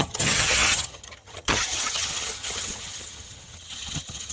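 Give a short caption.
Crunching and scraping in snow close to the microphone, irregular and rising and falling in level, with several sudden gaps and surges.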